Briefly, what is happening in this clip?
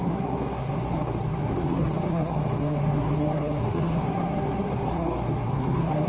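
Engine-driven welding machine running steadily at constant speed.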